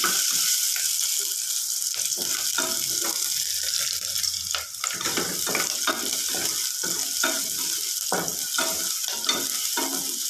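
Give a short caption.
Sliced onions sizzling in hot oil in a stainless steel pressure cooker, stirred with a wooden spatula that scrapes and knocks against the pot.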